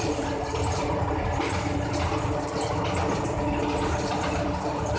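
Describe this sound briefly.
Diesel locomotive running steadily under way, heard from inside its cab: a constant engine hum over a low rumble, with wheel-on-rail noise as the train rolls along the track.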